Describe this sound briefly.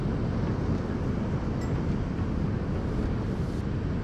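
Steady rumble of wind on the microphone mixed with the wash of surf against shore rocks.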